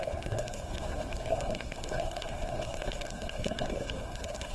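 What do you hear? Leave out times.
Underwater sound through a camera's waterproof housing: a steady, muffled rush of moving water, with scattered faint clicks.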